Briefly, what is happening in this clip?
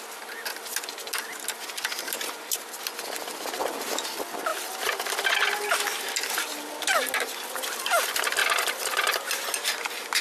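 Scattered metallic clicks and clinks of hand tools and engine parts being handled, irregular.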